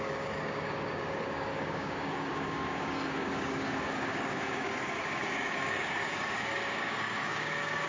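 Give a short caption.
Diesel train running, heard from inside a carriage.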